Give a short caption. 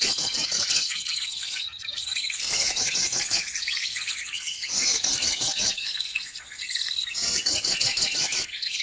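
Bird-lure recording of many small birds calling at once: a dense, noisy mix of chirps and twitters. Over it runs a steady high whistle.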